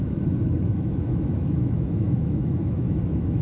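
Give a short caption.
Airliner cabin noise in flight: a steady, dense low rumble of airflow and engines, with a faint steady whine of thin tones above it.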